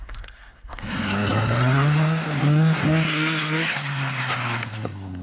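A car's engine and tyre noise starting about half a second in, the engine note rising slightly and then falling away over several seconds, with a few knocks in the middle.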